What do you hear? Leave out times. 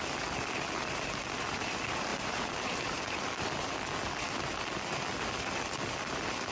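Heavy rain falling steadily on leafy garden foliage, a dense even hiss of drops.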